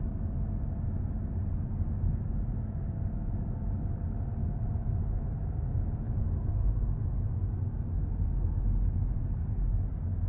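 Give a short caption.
Car driving, heard from inside the cabin: a steady low rumble of engine and road noise, with a faint hum that drifts slightly in pitch.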